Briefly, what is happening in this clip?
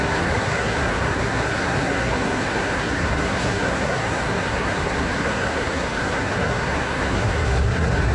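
Steady rain falling on trees and garden foliage.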